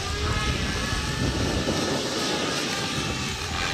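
Radio-controlled model helicopter flying overhead: a steady whir from its rotor and motor, its pitch shifting slightly as it manoeuvres.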